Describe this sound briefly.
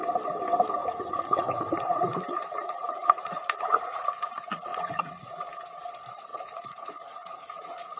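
Underwater sound picked up by a camera in a dive housing.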